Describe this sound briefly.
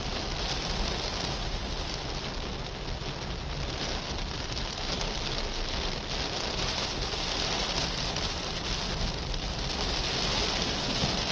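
Steady rain falling on a car's roof and windscreen, heard from inside the car, over a constant low rumble of the car driving on the wet road.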